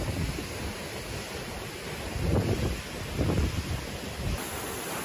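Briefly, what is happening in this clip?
Large jungle waterfall, Catarata del Toro, with the steady rush of falling water, while gusts of wind buffet the microphone.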